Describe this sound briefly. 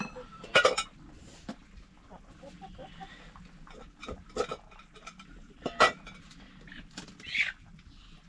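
Domestic chickens clucking.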